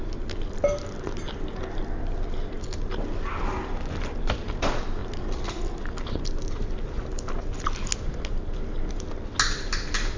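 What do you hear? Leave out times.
Close-up chewing and biting while eating seafood boil with the fingers, with many small scattered clicks and smacks.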